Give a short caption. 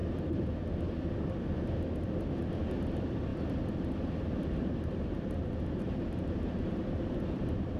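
Steady road and engine noise heard inside a car's cabin while driving on a highway: an even, low rumble of tyres and engine that holds level throughout.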